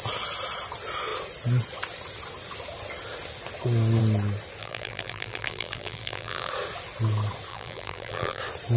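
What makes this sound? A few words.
insects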